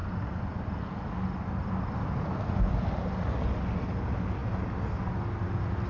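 Steady low rumble of a moving vehicle, with one thump about three seconds in.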